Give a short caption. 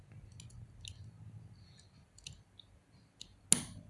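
Small armor pieces of an action figure clicking and tapping as a shoulder piece is handled and fitted onto the figure.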